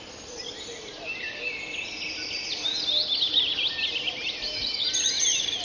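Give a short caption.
Several songbirds singing at once in a forest, a dense chorus of chirps, quick trills and rapidly repeated high phrases that swells and fades in waves.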